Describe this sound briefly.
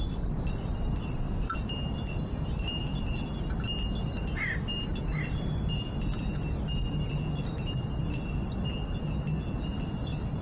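Many small Japanese iron wind bells tinkling softly as a breeze moves their hanging strips. Their high ringing tones overlap into a gentle shimmer.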